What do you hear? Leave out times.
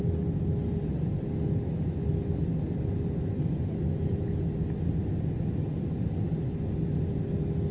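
Jet airliner cabin noise heard from a window seat over the wing on the descent to land: the steady rush of engines and airflow.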